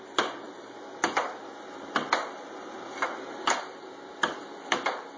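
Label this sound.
air hockey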